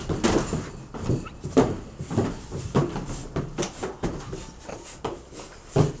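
Ground firework fountain crackling, with irregular sharp pops several times a second.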